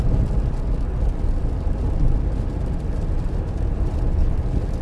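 Steady low rumble of a car's tyres on a wet road and its engine, heard from inside the cabin while cruising at dual-carriageway speed.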